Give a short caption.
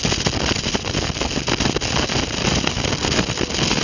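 Onboard sound of a Caterham Academy race car (Ford Sigma 1.6 four-cylinder) at racing speed, engine and wind noise buffeting the open car.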